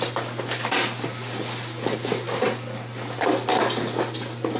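Cardboard box and plastic packaging of a Nerf Triad EX-3 toy blaster being torn open and handled: irregular rustling, crinkling and clicks, with one sharp click about half a second in.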